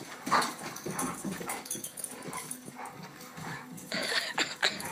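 Two dogs playing, a puppy in a plastic cone collar and a larger black dog, making short, scattered dog sounds, with a cluster of them about four seconds in and a sharp click near the end.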